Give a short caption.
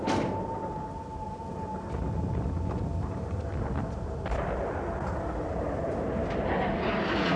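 Low, steady engine rumble with a constant hum inside a military troop transport.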